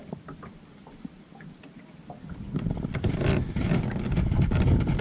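Wind buffeting the microphone: a few faint clicks at first, then a loud, gusty low rumble that builds about two and a half seconds in and keeps up.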